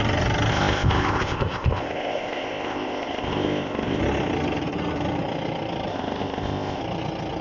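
Steady running noise of a vehicle engine, with a few sharp knocks between a half and one and a half seconds in.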